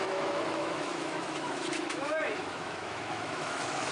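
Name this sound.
traffic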